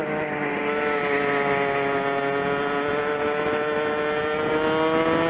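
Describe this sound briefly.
TKM two-stroke kart engine at racing speed, heard on board: its pitch climbs on each straight and drops off into the corners, several times over.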